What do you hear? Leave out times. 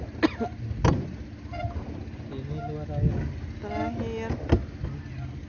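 Small boat moving on a lake: a steady low hum with a few sharp knocks, and faint voices now and then.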